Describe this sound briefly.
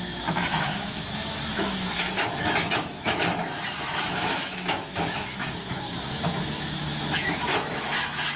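CAT 320C hydraulic excavator's diesel engine working under load. Its pitch rises and falls as the boom and bucket move, with repeated sharp knocks and cracks throughout.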